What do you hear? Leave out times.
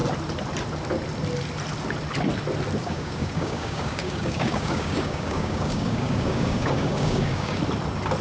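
Outboard motor of a small boat running at speed, with rushing wind and water.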